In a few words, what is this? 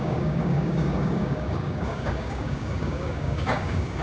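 hammer, mine train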